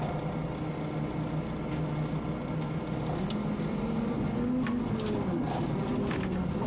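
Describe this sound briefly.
Heavy diesel machinery heard from inside a telehandler's cab: a steady engine drone with an engine revving up and down again and again as the wheel loader works its bucket.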